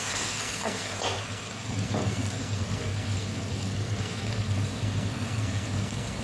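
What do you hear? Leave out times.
Bottle gourd pieces and green chillies sizzling in oil in a pot while a spatula stirs them.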